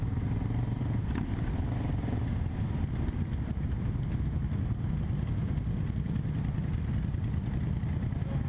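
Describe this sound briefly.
BMW F800GS parallel-twin engine running steadily under a slow group ride, heard from the bike itself, with other motorcycles around it.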